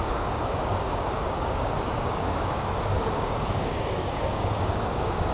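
Steady rushing of a large wall waterfall: water sheeting down the walls of a square memorial reflecting pool and falling into its central void.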